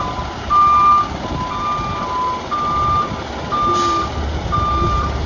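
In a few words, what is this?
backup alarm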